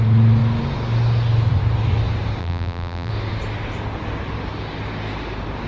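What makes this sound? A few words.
diesel locomotive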